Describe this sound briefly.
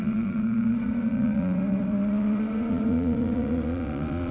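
Triumph Daytona 675R's inline three-cylinder engine heard on board at speed, its pitch climbing and falling in long sweeps as the bike accelerates and slows through the corners, with a couple of abrupt pitch steps at gear changes. Steady rushing noise underneath.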